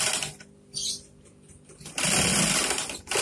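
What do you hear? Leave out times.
Industrial sewing machine stitching in short runs.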